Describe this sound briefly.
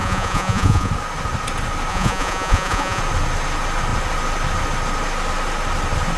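Opel Astra H GTC idling steadily.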